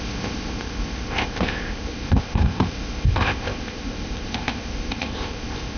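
Computer keyboard keystrokes: scattered faint clicks, with a short cluster of louder taps about two seconds in.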